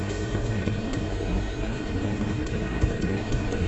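Keys on an ultrasound machine's keyboard being typed in a quick, uneven run of light clicks as a text label is entered on the scan image. A faint steady high tone hums underneath.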